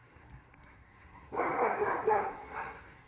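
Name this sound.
dog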